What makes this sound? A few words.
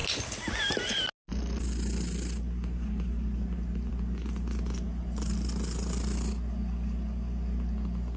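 cat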